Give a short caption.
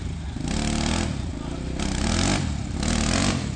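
Enduro motorcycle engine being revved again and again, its pitch climbing and dropping back several times.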